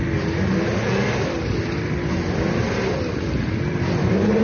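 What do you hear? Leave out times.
A 4x4 SUV's engine revved over and over in low-range 4L while the vehicle is stuck in mud.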